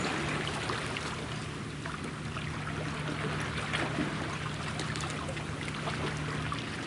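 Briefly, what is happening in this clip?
Distant ship engines giving a steady low hum, over wind and waves on open water.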